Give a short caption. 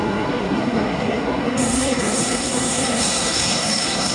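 Electric-hauled freight train of tank wagons running past on the next track, a continuous loud rumble of steel wheels on rail with clickety-clack over the rail joints and intermittent wheel squeal.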